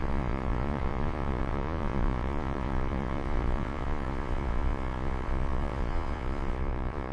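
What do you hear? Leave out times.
Alfa Romeo 156 being driven, heard from inside the cabin: steady engine and road noise with wind coming in through an open window.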